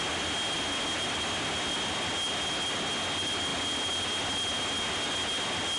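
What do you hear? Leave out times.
Jet engines of jet-powered semi trucks running with their afterburners lit: a loud, steady rushing noise under a high whine.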